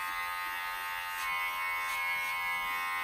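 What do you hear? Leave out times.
Cordless electric hair clippers running with a steady buzz as they trim hair at the side of a man's head.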